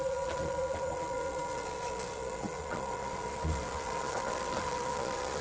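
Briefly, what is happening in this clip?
PETKIT Pura X self-cleaning litter box running its cleaning cycle: the drum motor gives a steady hum with faint ticks as the drum turns.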